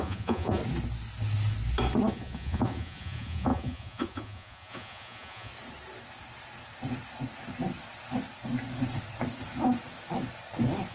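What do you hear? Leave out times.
Shrimp and vegetables sizzling in oil in a skillet while a wooden spatula stirs them, with irregular knocks and scrapes of the spatula against the pan.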